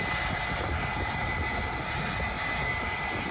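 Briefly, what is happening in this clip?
Case IH 8250 Axial-Flow combine harvesting corn: its diesel engine and threshing machinery run under load in a steady, even drone, with a thin steady whine over it.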